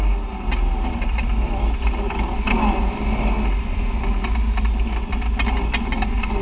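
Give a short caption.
Side-by-side UTV engine running under way on a dirt trail, its pitch rising and falling with the throttle.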